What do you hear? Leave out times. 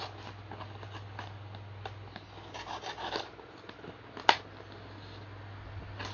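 A plastic courier mailer being opened by hand: crinkling, scratching and scraping of the plastic and packing tape.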